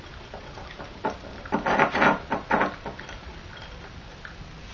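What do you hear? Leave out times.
English bulldog puppy eating dry kibble from a ceramic bowl: scattered chewing and smacking with short clicks and knocks of kibble against the bowl.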